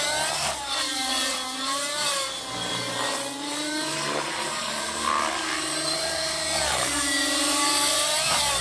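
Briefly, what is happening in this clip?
Miniature Aircraft Fury 55 RC helicopter's OS 50 two-stroke glow engine, through a Hatori muffler, running at high revs in flight along with its main rotor. The engine note keeps rising and falling as the helicopter flies aerobatics.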